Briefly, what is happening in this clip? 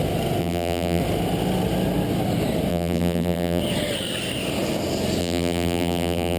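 Go-kart engine heard onboard at full race pace, its pitch rising and falling over and over as the kart accelerates and backs off through the corners.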